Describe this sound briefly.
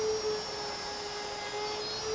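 DeWalt plunge router running at full speed with a steady high whine.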